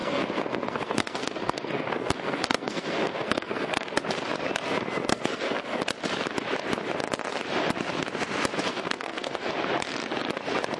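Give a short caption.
Many aerial fireworks going off at once: a dense, unbroken crackle of bangs and pops that holds steady throughout.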